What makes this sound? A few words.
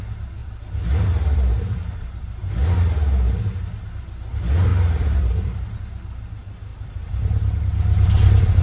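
car exhaust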